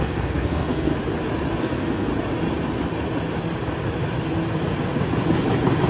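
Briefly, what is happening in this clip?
Freight cars rolling past close by.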